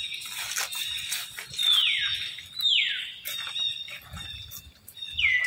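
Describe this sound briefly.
Newborn macaque crying: about four thin, high-pitched squeals, each falling in pitch.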